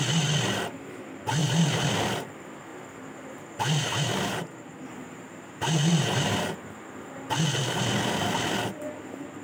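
Sandeep sewing machine stitching in five short runs of about a second each, stopping briefly between them while the fabric is guided under the needle.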